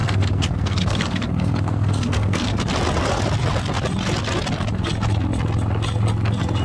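Touring motorcycle's engine running steadily at cruising speed, heard from on the bike, with wind buffeting the microphone.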